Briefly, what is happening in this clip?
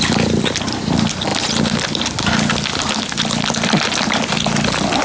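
A kitten purring softly close to the microphone, the purr swelling and easing in a regular rhythm with its breathing, with faint small clicks over it.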